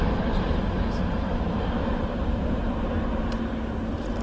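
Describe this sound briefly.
Jet engines of a large four-engine military transport aircraft in flight, a loud steady rush.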